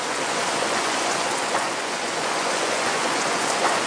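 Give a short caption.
Steady rain falling, a continuous hiss with a few sharper single drop sounds.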